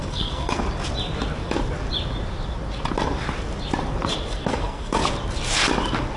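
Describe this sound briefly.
Tennis warm-up rally on a clay court.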